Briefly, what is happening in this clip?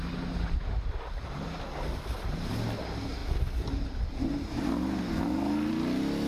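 Lifted pickup truck's engine running with a low rumble.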